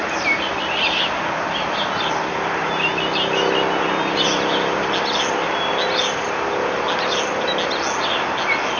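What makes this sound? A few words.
birds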